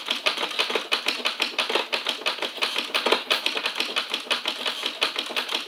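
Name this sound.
toy fire truck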